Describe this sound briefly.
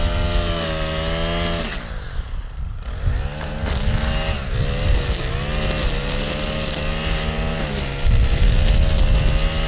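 Stihl FS 90R string trimmer engine winding down after a rev.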